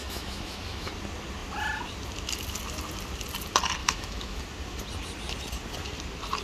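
A domestic cat gives one short meow about one and a half seconds in. Then come two sharp clicks close together, the loudest sounds, over a steady low rumble.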